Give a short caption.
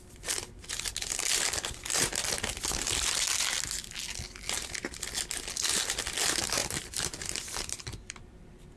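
Foil wrappers of Donruss Optic basketball card packs being torn open and crinkled by hand, in repeated bursts of tearing and crackling, one pack after another.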